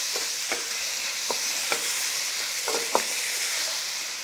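Tomato wedges and aromatics sizzling in a wok with a steady hiss as a wooden spatula stirs them, with several light taps and scrapes of the spatula against the wok.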